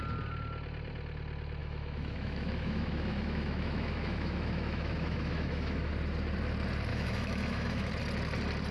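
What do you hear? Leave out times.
Yanmar T175-1 tracked skid steer's four-cylinder diesel engine running.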